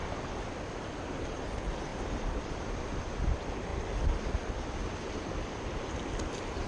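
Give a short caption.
Shallow river running over stones, a steady rushing.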